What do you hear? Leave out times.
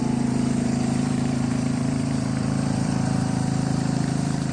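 Riding lawn mower's engine running steadily.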